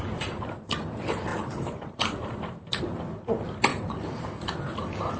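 Eating sounds of mutton curry and rice eaten by hand: chewing and lip smacks, with a string of short, sharp mouth clicks spaced irregularly about every half second.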